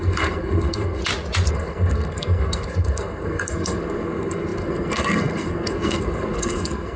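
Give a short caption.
Steel spoon scraping and tapping against a mesh strainer as soaked bael (wood apple) pulp is pressed through it into a steel bowl: a run of irregular clicks and scrapes.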